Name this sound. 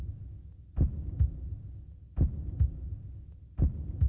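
bass boom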